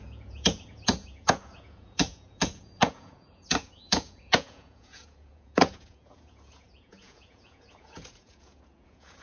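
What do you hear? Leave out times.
Claw hammer driving nails into the finger-jointed corners of a wooden beehive super: about a dozen sharp strikes, mostly in quick groups of three.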